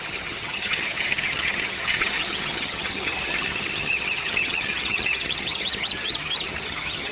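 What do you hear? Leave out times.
Lakeshore wildlife ambience.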